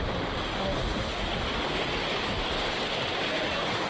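Steady rush of wind and sea water around a sailing ketch under way, with wind buffeting the microphone in low gusts.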